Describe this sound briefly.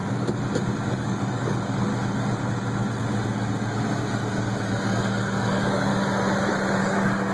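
1978 Ford Fairmont wagon driving, heard from inside the cabin.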